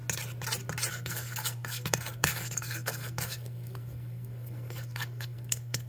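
Broken spoon stub scraping and clicking against a stainless steel bowl as it stirs thick slime mixture, with a quieter pause about two-thirds through.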